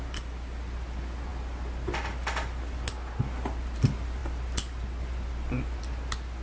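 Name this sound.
folding knife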